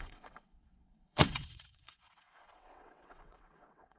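Shotgun fired once about a second in, a sharp crack with a short fading tail, followed about half a second later by a single sharp click, and a second shot going off right at the end.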